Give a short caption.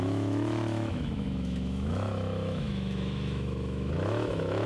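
Formula Offroad hillclimb buggy's engine revving hard, its pitch climbing and dropping again and again as the throttle is worked on the slope.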